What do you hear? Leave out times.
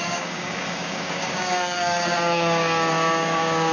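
Bosch POF 1400 ACE router running steadily under a benchtop router table, cutting wood with a bearing-guided bit. It gets louder and adds a humming tone during three passes as a curved wooden piece is fed along the bit.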